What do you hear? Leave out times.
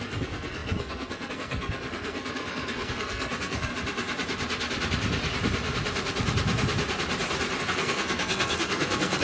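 Steam locomotive 60163 Tornado, a three-cylinder LNER Peppercorn A1 Pacific, approaching with a train.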